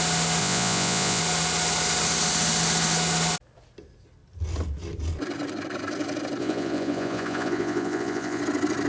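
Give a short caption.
Power grinder grinding metal, probably a copper blade collar (habaki): a steady motor hum under a loud grinding hiss, in two long stretches that each cut off abruptly. Between them and after, quieter rubbing of metal worked by hand.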